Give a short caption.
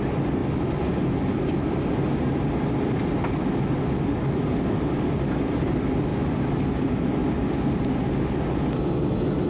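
Steady in-flight cabin noise of an Airbus A320-232 in descent, heard from a window seat beside the wing: its IAE V2500 turbofan engines and the airflow over the fuselage make a constant low drone with a faint steady whine above it.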